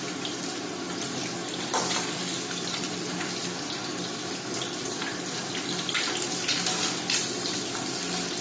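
Whole boiled eggs sizzling steadily as they fry in hot oil in an iron kadhai. A few short clicks come as a metal slotted spoon and tongs knock against the pan while the eggs are turned.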